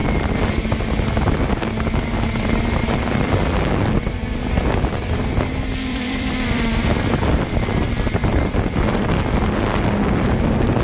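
Small camera drone's propellers buzzing steadily in flight, a continuous hum that wavers slightly in pitch, mixed with rushing wind on the microphone.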